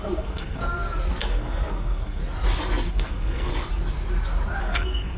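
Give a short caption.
Steady high chirring of crickets, with noodle-soup eating sounds over it.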